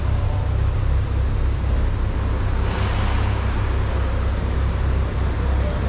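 Steady low rumble of car engines running, with a brief swell of hiss a little before halfway.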